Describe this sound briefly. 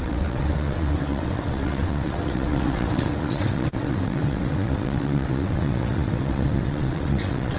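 Tram running along street track, heard from on board.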